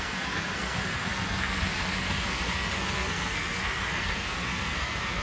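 Water spray from a lake fountain splashing onto the water surface, a steady hiss.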